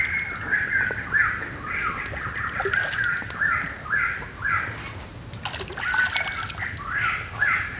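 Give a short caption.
Outdoor ambience: a bird calling in rapid runs of repeated chirping notes over a steady high insect drone. Water splashes now and then as hands work in a shallow stream.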